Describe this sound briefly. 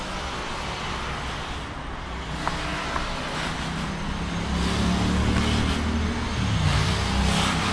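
A motor vehicle's engine running, out of view.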